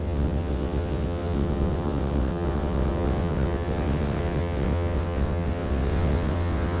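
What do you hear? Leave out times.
Steady rush of fast-flowing water, a loud even roar like a mountain stream or waterfall close by, with no change in level.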